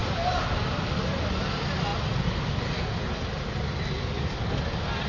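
A Mercedes-Benz V-Class van moving off close by, with crowd voices over a steady low rumble.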